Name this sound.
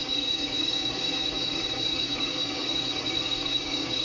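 bandsaw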